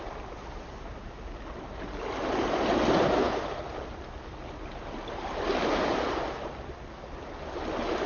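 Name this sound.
waves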